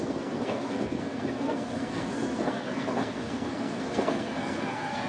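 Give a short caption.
Nankai Main Line electric train running, heard from behind the cab, with sharp clicks as the wheels pass rail joints and points.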